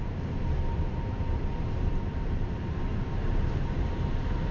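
Steady rumbling running noise of a moving passenger train, heard from inside the carriage, with a faint steady whine that fades out near the end.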